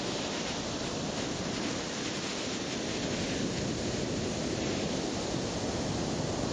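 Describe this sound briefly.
Ocean surf breaking on a beach: a steady, loud rush of waves and white water.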